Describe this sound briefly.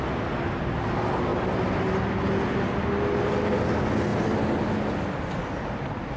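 Road traffic at a city junction: a steady rush of passing cars.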